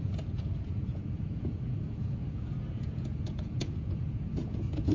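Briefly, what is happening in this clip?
Scattered clicks and knocks of hands handling a wooden watch winder box.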